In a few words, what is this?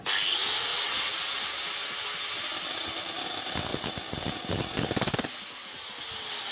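cutting machine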